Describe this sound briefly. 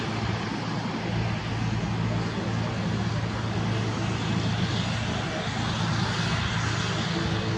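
Cessna Citation X business jet's two rear-mounted Rolls-Royce AE3007 turbofans running steadily at low taxi power as the jet rolls onto the runway and lines up for takeoff.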